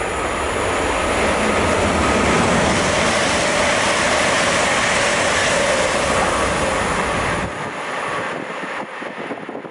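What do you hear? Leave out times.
Class 720 Aventra electric multiple unit passing through at speed.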